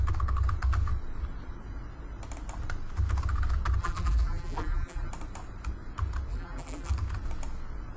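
Typing on a computer keyboard: rapid key clicks in short bursts, with pauses between.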